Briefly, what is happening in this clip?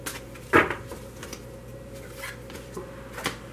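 A deck of tarot cards being shuffled and handled by hand: scattered soft clicks and snaps of cards against each other.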